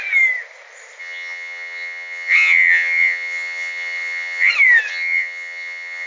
Soundscapes > Nature
A recording of a Common Buzzard and a Blue Tit from a Samsung phone. Edited in Rx11.